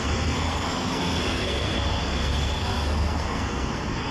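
Street traffic: cars driving past on a busy road, a steady low rumble of engines and tyres.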